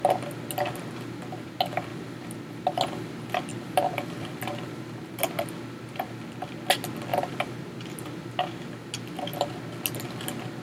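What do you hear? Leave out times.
Ice chunks clicking and knocking irregularly against a temperature probe as it stirs ice water in a foam cup, over a low steady hum.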